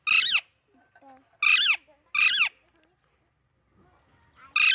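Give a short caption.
Alexandrine parakeet calling.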